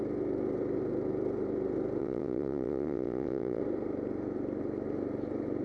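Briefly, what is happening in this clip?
Coleman CT200U mini bike's small single-cylinder engine running steadily under way.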